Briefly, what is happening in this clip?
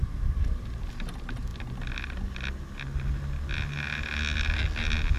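Chairlift ride with a steady low rumble of wind on the microphone.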